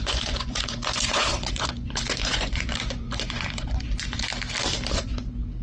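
Foil booster-pack wrapper crinkling and tearing as it is torn open by hand, a dense run of crackles that thins out about four and a half seconds in.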